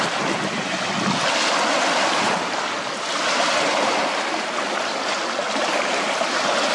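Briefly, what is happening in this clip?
Choppy, wind-driven waves breaking and splashing against shoreline rocks and driftwood.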